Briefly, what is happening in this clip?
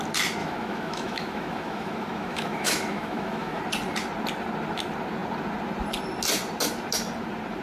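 Close-up eating sounds from a snail curry and rice meal eaten by hand.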